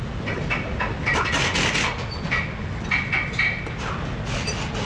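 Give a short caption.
Short metallic clicks and knocks as rear stabilizer link parts and tools are handled under the truck, over a steady low rumble, with faint voices in the background.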